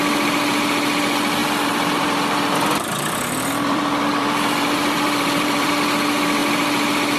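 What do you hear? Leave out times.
Small DC electric motor and gear drive of a homemade toy tractor whirring under load.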